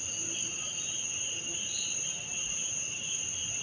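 Steady, shrill insect chorus at two high pitches, unbroken throughout.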